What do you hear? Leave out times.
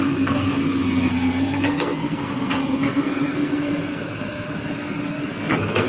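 Komatsu PC200 hydraulic excavator's diesel engine running steadily under working load as it digs.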